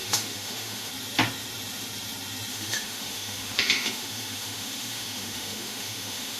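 Light clinks and knocks of kitchenware against a porcelain bowl: a single clink, a louder one about one and a half seconds in, another, then a quick cluster of clinks near the middle, over a steady low hum.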